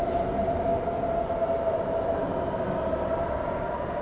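DB Class 423 S-Bahn electric train at an underground platform: a steady electric whine from its traction drive, sinking slightly in pitch, over a low rumble.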